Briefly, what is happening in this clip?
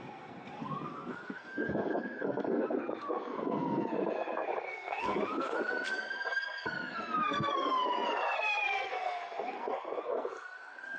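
An emergency-vehicle siren wails.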